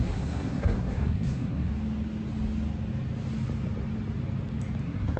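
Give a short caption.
A steady low electrical or fan-like hum in the room, with a few faint light knocks and rustles of handling.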